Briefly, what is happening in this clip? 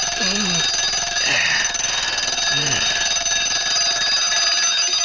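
Twin-bell mechanical alarm clock ringing steadily, with a man's short falling groans several times over it.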